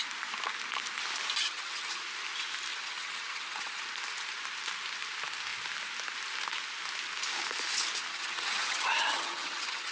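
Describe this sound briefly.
Scattered clicks and taps of a metal spoon and food pouch against a metal plate, over a steady hiss.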